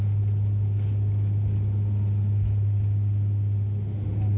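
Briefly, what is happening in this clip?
Turboprop airliner's engines and propellers at takeoff power, heard from inside the cabin.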